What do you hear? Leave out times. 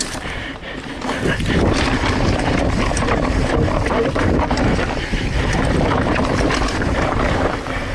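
Mountain bike riding down rocky dirt singletrack: wind buffeting the microphone and the tyres rumbling over the ground, with frequent knocks and clatter from the bike over rocks and bumps.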